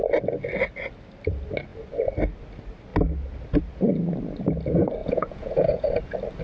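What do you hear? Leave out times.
Muffled, irregular water sloshing and gurgling in a steady stream of short bursts, with a few sharp knocks.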